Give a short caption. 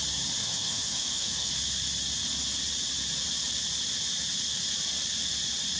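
Steady, loud, high-pitched hiss that does not change, with a faint low rumble beneath it.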